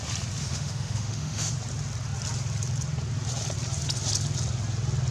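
Steady low rumble with scattered short crackles of dry leaf litter as a baby macaque scrambles and jumps over the forest floor.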